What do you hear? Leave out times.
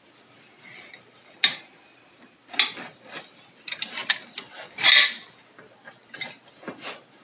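Scattered clicks and light knocks of a hand tool and rag being handled against an outboard motor's cowling.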